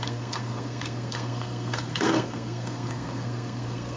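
Dry twigs and a hot glue gun being handled while twigs are glued onto a broom stick: faint scattered clicks and rustles, with one louder brief noise about two seconds in. A steady low hum sits underneath.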